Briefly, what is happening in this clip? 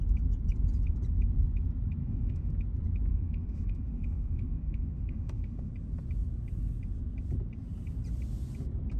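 Steady low rumble of a car's engine and tyres on a snow-covered road, heard inside the cabin.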